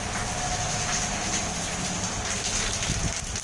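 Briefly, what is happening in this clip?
Steady heavy rain with a Sydney Trains S-set double-deck electric train pulling slowly out past the platform, a faint steady hum from its motors under the rain noise and a few light clicks.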